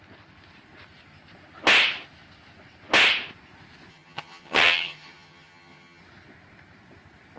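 Three loud, sharp smacks about a second and a half apart, the blows of kicks landing on a man, each with a short fading tail. A rooster starts to crow at the very end.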